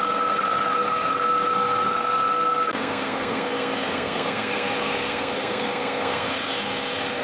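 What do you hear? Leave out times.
Milling machine running with a steady high whine as an end mill cuts a slot in a metal block.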